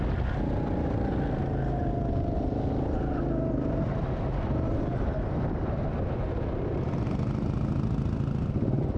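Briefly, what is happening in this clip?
Go-kart engine running, heard from the driver's seat.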